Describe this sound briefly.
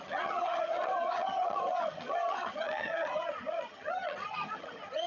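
Several people's voices overlapping, calling out and chattering over one another without a break.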